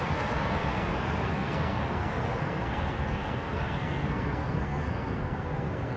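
Steady background noise: a low rumble and hum under an even hiss, with a few faint short high chirps about three and a half seconds in.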